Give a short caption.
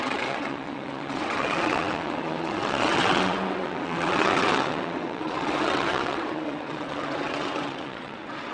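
DRS Class 37 diesel locomotive's English Electric V12 engine opening up as it pulls away.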